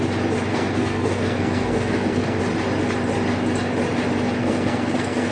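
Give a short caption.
Solna sheet-fed offset printing press running while printing: a loud, continuous mechanical clatter with a fast, even ticking over a steady motor hum.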